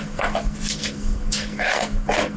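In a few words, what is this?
dog brush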